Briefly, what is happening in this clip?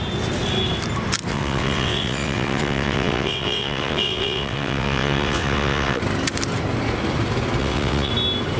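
Steady street traffic noise with short, repeated vehicle horn toots scattered throughout.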